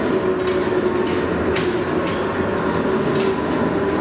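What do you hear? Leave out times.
Servo-driven plastic pipe coiler running, its reel spinning empty: a steady mechanical hum with irregular metallic clicks and clinks.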